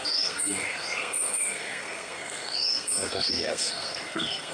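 Small birds chirping and twittering, faint: many short high notes that glide up and down, repeated throughout.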